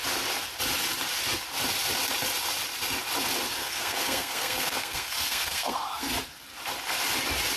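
Plastic bubble wrap rustling and crinkling as it is handled and unwrapped, with small scattered crackles and a brief lull near the end.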